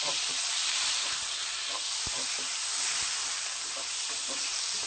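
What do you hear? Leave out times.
Sliced chicken breast with onion and garlic sizzling in hot oil in a pan, with a wooden spatula scraping and knocking against the pan as it is stirred.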